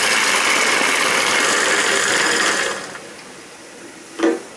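Model railway train running past close by: locomotive motors whirring and wheels rattling along the track, loud for about the first three seconds and then fading away, with one sharp knock about four and a half seconds in.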